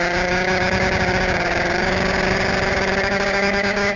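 Electric motors and propellers of a small RC drone, a steady high buzz with several tones that waver and shift a little in pitch as the throttle changes, heard loud and distorted through the onboard camera's microphone.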